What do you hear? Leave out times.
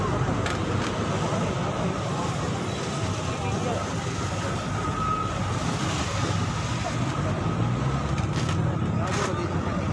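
Busy street ambience: steady traffic noise with people talking in the background, and a few short sharp knocks.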